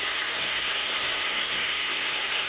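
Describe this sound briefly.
Steady hissing noise.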